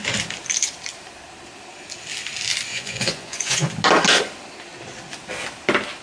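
A vinyl LP's cardboard gatefold sleeve being turned over and handled inside its clear plastic outer sleeve: scattered crinkling and scraping of plastic and card, loudest about four seconds in.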